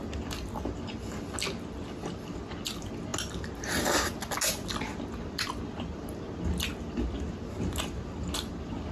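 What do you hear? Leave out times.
A person chewing and biting into chicken pieces in curry gravy, eaten by hand: a run of small mouth clicks and chewing with a few sharper bites.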